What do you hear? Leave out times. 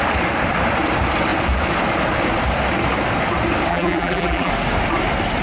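Water pouring steadily from an inlet pipe into a concrete trout-farm pond, a continuous splashing rush.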